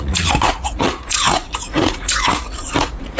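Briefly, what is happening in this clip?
Thin slabs of frozen matcha ice being bitten and chewed.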